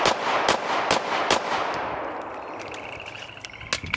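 Handgun fired four times in quick succession, about 0.4 s apart: the last four shots of a five-round timed string. Each shot echoes, and the echo fades over a second or so after the last shot.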